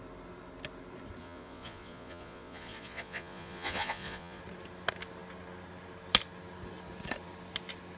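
Plastic CD jewel case being handled and opened: a string of sharp clicks and rattles, the loudest about six and a half seconds in, with a brief crackly scrape around four seconds in. A faint steady hum runs underneath.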